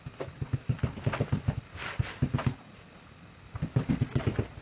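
Hands patting and pressing the edges of a slab of semolina dough filled with date paste on parchment paper: quick runs of soft, dull pats, several a second, in two spells with a short pause between them.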